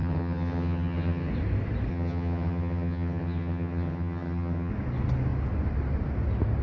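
City street ambience: a steady rumble of road traffic, heaviest in the low end.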